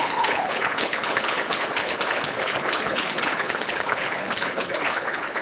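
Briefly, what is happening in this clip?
A small crowd applauding steadily by hand.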